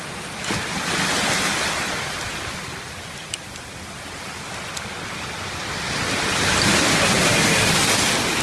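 Sea waves washing in over a pebble beach, swelling twice, the second surge, about six seconds in, the louder, with a few faint clicks between them.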